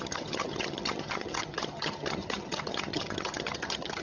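Small crowd applauding: many separate hand claps, each one distinct.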